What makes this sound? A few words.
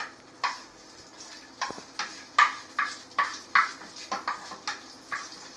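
frying pan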